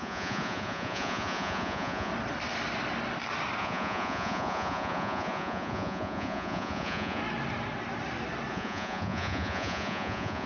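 Ice hockey rink noise during play: a steady din of voices and a low hum, broken by several sharp knocks of stick, puck and boards, the loudest about three seconds in, with a duller thud near the end.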